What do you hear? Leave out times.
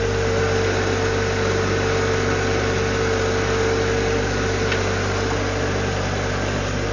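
John Deere 1025R compact tractor's three-cylinder diesel engine running steadily while it drags a box blade through soil, a constant drone with a held tone.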